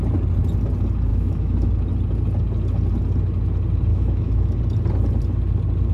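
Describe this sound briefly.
Ford Cargo 712 light truck's diesel engine running steadily while the truck drives at an even speed, a deep unbroken rumble of engine and road with a faint steady whine above it.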